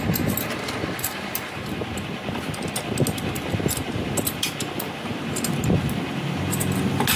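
Scattered metallic clicks and clinks as a steel workpiece is seated and clamped in a lathe's four-jaw chuck, over a steady low workshop rumble. The sharpest clank comes near the end.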